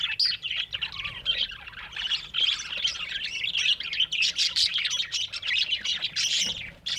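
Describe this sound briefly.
A flock of budgerigars chattering and chirping continuously, with many overlapping high chirps and squawks.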